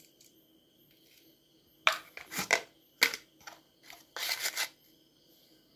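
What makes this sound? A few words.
spoon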